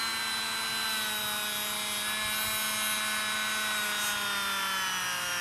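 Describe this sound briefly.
Rotary tool running steadily with a homemade Scotch-Brite disc held against the scratch awl's metal ferrule.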